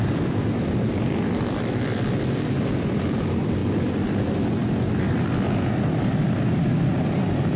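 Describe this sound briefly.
A pack of about thirty Honda Grom 125cc single-cylinder four-stroke mini bikes pulling away from a race start together, their small engines at high revs blending into one steady, dense drone.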